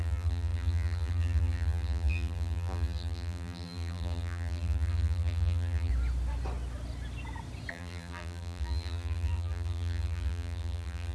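Wind buffeting the microphone in gusts, a low rumble that swells and dips, with scattered short bird chirps over it.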